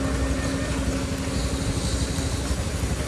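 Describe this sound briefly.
Vehicle engine running steadily while under way, over a constant low rumble.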